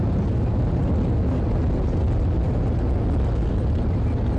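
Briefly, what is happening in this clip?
Vehicle on the road: a steady, loud, low rumbling drone of engine and road noise, with no change throughout.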